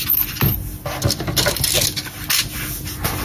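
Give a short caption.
Sewing notions being handled and laid out on fabric: zippers sliding and plastic and card needle packets being set down. Soft rustling.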